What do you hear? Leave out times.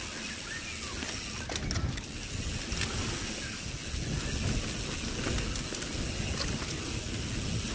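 Mountain bike riding fast down a dirt trail: tyre noise and wind rush on the mic, with the chain and bike rattling and clicking over bumps.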